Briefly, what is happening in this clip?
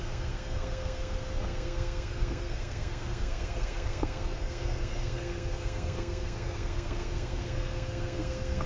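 Steady rushing noise of a flowing creek with a low rumble, under a steady hum of two tones from an unseen machine.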